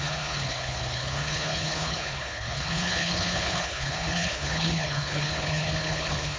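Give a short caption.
Two-stroke chainsaw cutting into a tree trunk, its engine revving high with the pitch repeatedly dipping and recovering as the chain bites into the wood.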